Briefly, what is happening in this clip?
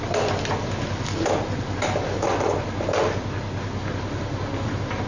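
Irregular sharp clicks and taps from a dog-training clicker marking a dog's behaviour as it learns to push a light.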